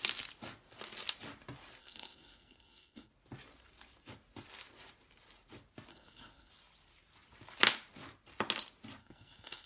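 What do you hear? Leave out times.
Hands pressing and squeezing slime, including floam packed with tiny foam beads, giving quiet crackling and popping with scattered sharp snaps.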